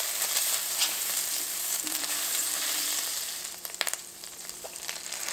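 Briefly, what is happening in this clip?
Calabrian chili paste sizzling and frying in hot melted butter in an enameled cast-iron pan, with stirring and a few sharp taps of the utensil on the pan.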